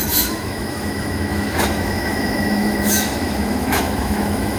Sound effects > Vehicles
Tram driving near station at low speed in Tampere. Recorded with iphone in fall, humid weather.